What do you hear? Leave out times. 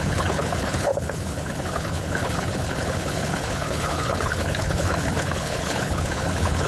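Cat excavator running with a steady low rumble while wet soil slops and spills from its hydraulic attachment.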